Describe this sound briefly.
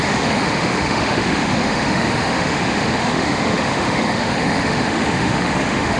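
Steady wash of breaking surf on a sandy beach, with wind on the microphone.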